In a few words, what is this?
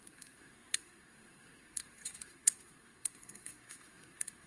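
lock pick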